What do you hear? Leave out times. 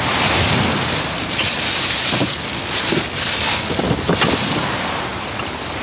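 Sea waves washing onto the beach.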